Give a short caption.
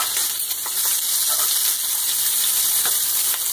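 Eggs frying in oil in a cast-iron skillet: a steady sizzle with scattered sharp pops and clicks.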